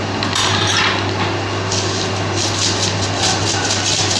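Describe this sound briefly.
Salt poured from a canister onto a metal spoon.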